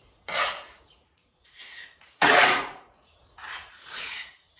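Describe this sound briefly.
Plastering trowel scraping and smoothing mortar render on a wall in a series of short strokes.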